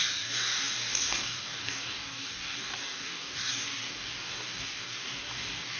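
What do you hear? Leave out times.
Micro K'nex roller coaster running: the small electric lift motor and chain make a steady whirring hiss with a low hum and the odd click.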